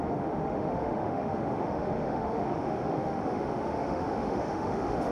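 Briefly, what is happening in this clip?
Steady, muffled rush of ocean surf and shallow water washing around, with no breaks or distinct events.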